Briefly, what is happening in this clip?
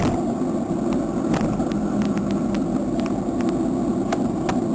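Wind rushing over the microphone and road rumble from riding a bicycle, with scattered clicks and rattles.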